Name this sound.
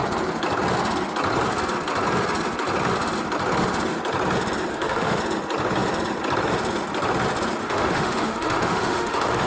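tractor engine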